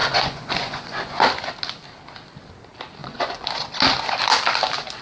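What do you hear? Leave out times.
Clear plastic wrap around a cardboard parcel crinkling and tearing in irregular bursts as it is cut with a knife and pulled by hand, with a few sharp clicks among the rustling.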